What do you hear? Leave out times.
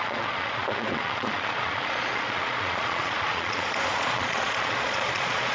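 Model freight train passing.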